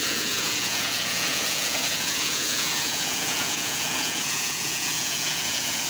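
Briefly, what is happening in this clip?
Locally made maize thresher running steadily as corn cobs are fed into its hopper and shelled grain pours out: a loud, even mechanical noise.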